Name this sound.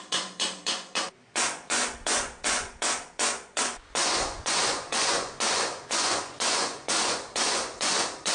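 hammer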